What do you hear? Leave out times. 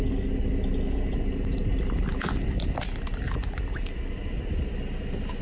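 Car tyre rolling slowly over plastic sand toys on brick paving.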